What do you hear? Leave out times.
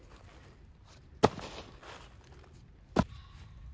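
Wood being chopped with a blade: six sharp strikes, irregularly spaced.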